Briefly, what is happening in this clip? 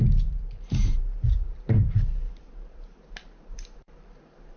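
Small metal parts and tools of a Penn Spinfisher 750SS spinning reel clicking and clinking during hand work on the reel.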